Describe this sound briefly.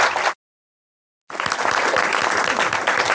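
Audience applauding.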